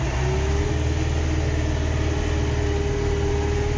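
David Brown 1490 tractor's diesel engine heard from inside the cab on the move, its pitch rising over the first second as it picks up speed, then running steadily with a deep hum.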